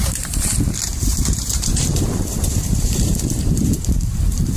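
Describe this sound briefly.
Wind rumbling on a phone's microphone, a heavy steady buffeting, with scattered brushing and rustling sounds over it.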